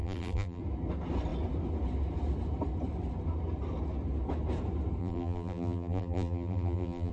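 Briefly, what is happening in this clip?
Hiroshima Electric Railway 1900-series tram (a former Kyoto city streetcar) running along the line: a steady rumble of motors and wheels, with scattered clicks from the rail joints.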